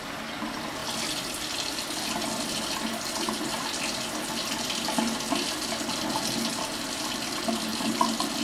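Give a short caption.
Bathroom faucet running steadily, its stream splashing into cupped hands and the sink basin.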